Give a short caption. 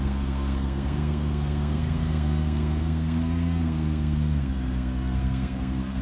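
Supercar engine idling with a steady, even drone.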